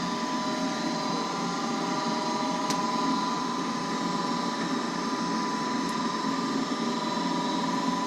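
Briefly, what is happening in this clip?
Goodman gas furnace's draft inducer fan running steadily, a motor hum with a steady whine.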